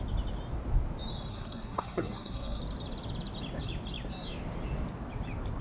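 Songbird singing: a quick run of notes falling in pitch about two seconds in, followed by shorter phrases, over a steady low background rumble.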